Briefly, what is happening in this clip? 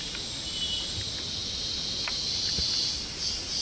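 Rainforest insect chorus.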